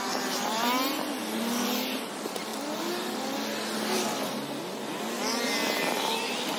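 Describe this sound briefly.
City street traffic played back sped up: cars passing, with a constant wash of tyre and engine noise and quick engine tones gliding up and down.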